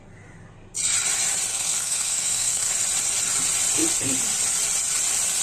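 Marinated chicken pieces going into hot oil in a kadai start sizzling loudly and suddenly about a second in, then keep up a steady frying hiss.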